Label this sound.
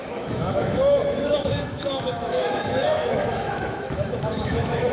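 buzzer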